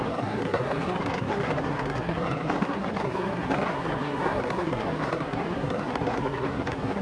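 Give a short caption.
Wind rushing over the microphone of a camera on a moving motorcycle at highway speed: a steady, even rush.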